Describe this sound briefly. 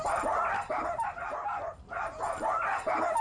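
A pack of small dogs yapping and barking all at once in an overlapping chorus.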